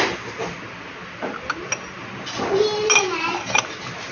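Glass lids on amber glass bowls clinking as they are handled, with a few light clinks and one louder clink about three seconds in that rings briefly.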